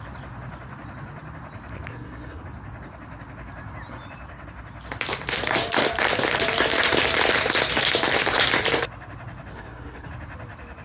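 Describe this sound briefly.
A steady outdoor background with a faint, evenly repeated high chirping.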